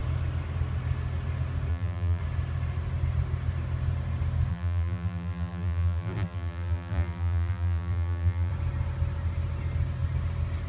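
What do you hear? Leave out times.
Budd RDC's two-stroke Detroit Diesel engine running warm under load as the rail car moves off.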